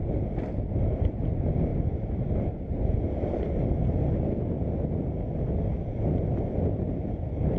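Wind rushing over a helmet camera's microphone as a downhill mountain bike runs fast down a dirt track: a loud, steady low rush, with a couple of faint clicks about half a second in.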